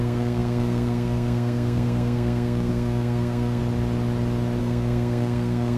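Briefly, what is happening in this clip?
Steady electrical hum with a stack of evenly spaced overtones over a light hiss, unchanging throughout: the sound of a blank, black stretch of a home videotape transfer with no programme audio.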